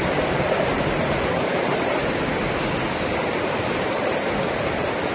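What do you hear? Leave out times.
Hurricane wind and surf: a loud, steady rush of storm noise with no break.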